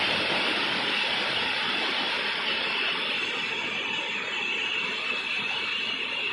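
Mountain river rushing over stones and rapids: a steady, even rush of water that grows slightly quieter.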